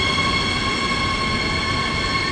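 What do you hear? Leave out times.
Siemens Desiro HC electric multiple unit pulling away, its traction equipment giving a steady high electric whine in several tones over a low rumble, fading as the train draws off.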